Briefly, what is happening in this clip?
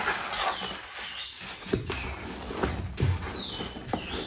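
Soapy yellow sponges squeezed and kneaded by hand in a basin of foamy water.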